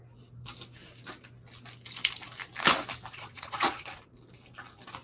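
Foil wrapper of a 2001 SP Game Bat Milestone Edition baseball card pack being torn open and crumpled by hand. The crackling tear starts about half a second in, is loudest about two and a half and three and a half seconds in, and fades near the end.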